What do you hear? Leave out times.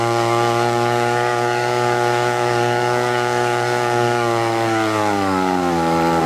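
Kavan FK 50 Mk II flat-twin four-stroke model aircraft engine, converted to petrol with spark ignition, running on its first run after a complete rebuild with all bearings replaced. It idles at about 1,000 rpm.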